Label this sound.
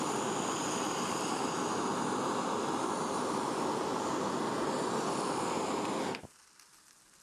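blowtorch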